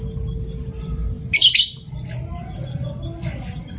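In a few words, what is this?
lovebird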